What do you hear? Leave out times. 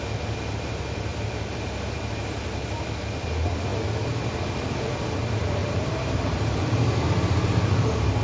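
A 2011 NABI 40-SFW transit bus's Cummins ISL9 diesel running with a steady low drone and a faint steady whine.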